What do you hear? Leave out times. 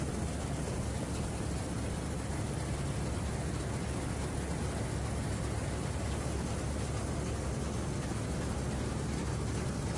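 Laverda M100 AL combine harvester running steadily while cutting wheat: a constant, loud drone of engine and machinery heard from the open driver's platform.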